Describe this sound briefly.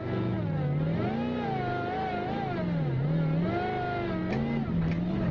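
Engine of a hydraulic-drive rock crawler buggy, revving up and down again and again as it climbs a muddy, snowy trail.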